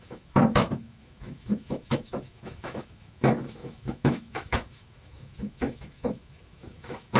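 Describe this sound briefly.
Kitchen handling sounds: irregular knocks and clicks of utensils and cookware being set down and worked.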